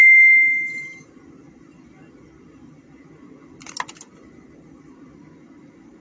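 A single sharp ding that rings out and fades over about a second, then a short clatter about four seconds in, over a faint steady low hum.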